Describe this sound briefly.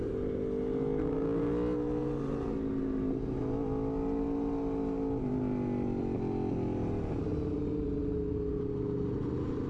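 Aprilia RSV4 Factory's V4 engine heard from on board, its note climbing and falling again and again as the rider opens and closes the throttle through a run of bends.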